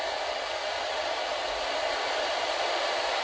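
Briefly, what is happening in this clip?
P-SB7 spirit box switched on, giving a steady hiss of radio static as it sweeps the radio band.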